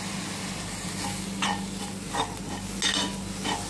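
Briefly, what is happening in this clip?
Grated coconut filling with fried raisins and cashews sizzling softly in a steel pan just after a splash of milk.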